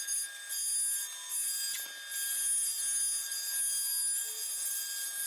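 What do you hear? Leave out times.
Robotic sand-milling cell at work.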